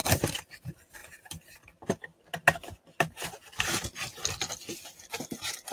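Small cardboard trading-card box being opened by hand: the box scrapes and its flap rubs and tears, with scattered small clicks and rustles, as the foil-wrapped pack is worked out of it. The busiest scraping comes about half a second in and again around four seconds in.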